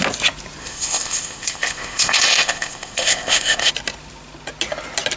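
Paper rustling and small plastic clicks as a glue tape roller is uncapped and run along folded patterned paper, with one short burst of scratchy noise about two seconds in.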